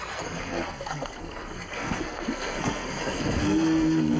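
A large lake sturgeon thrashing at the water's surface on the line, splashing with scattered slaps. About three and a half seconds in, a low, drawn-out tone comes in and grows louder.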